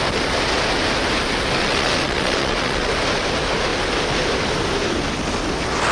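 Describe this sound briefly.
Heavy wind rush on the microphone from a moving motorcycle, with the bike's engine running underneath.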